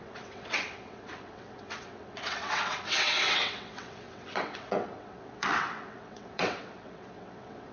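Eggs being cracked into a plastic blender bottle: a series of sharp taps and cracks of shell, the loudest a little past halfway, with a short crackly stretch about two and a half seconds in.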